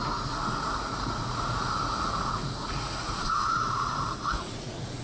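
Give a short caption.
Dental surgical suction hissing.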